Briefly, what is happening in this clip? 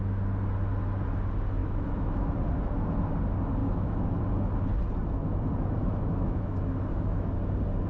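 Mazda MX-5 Miata (NA8C, 1.8-litre four-cylinder) cruising on an expressway: a steady low engine drone over tyre and road noise.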